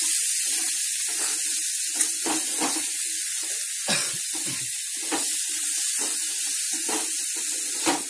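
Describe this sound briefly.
Crab pieces hitting hot oil in a metal pan and sizzling loudly.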